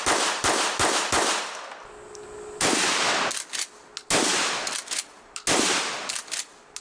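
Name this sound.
gunfire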